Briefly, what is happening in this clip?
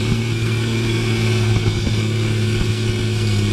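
Caterpillar tractor's diesel engine, heard from inside the cab, running steadily.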